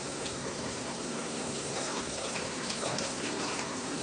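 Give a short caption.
Shower running steadily, water spraying and splashing.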